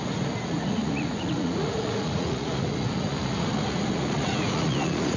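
Isuzu tanker truck driving past on a road, its engine and tyre noise making a steady, loud rushing traffic din.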